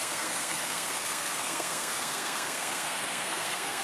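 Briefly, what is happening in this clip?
Small forest stream tumbling over rocks in a little cascade: a steady, loud rush of splashing water.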